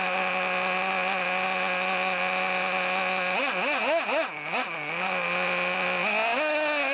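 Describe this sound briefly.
Traxxas T-Maxx 2.5R's small nitro two-stroke engine heard close-up from on board the truck.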